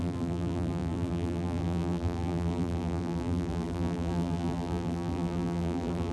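Single-engine light aircraft's engine running steadily, heard from inside the cabin as a constant low drone.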